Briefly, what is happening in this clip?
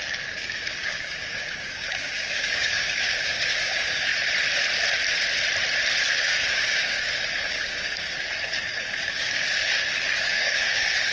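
Small waves lapping and washing over a pebble beach.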